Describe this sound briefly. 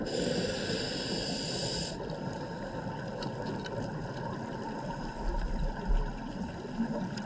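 Scuba diver breathing through a regulator underwater.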